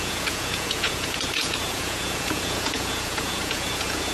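Scattered light metallic clicks and clinks of crimped ring terminals on heavy battery cables being handled and fitted onto a battery terminal bolt, the loudest a little past one and a half seconds in.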